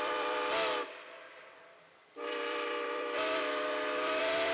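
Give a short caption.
Steam whistle of Shay No. 9, a 1923 Lima geared steam locomotive, sounding a chord of several notes in four blasts: long, long, short, long.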